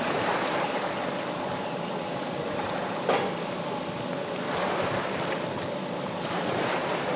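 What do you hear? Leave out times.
Steady outdoor noise of wind and water, with a faint steady hum and a few light clicks.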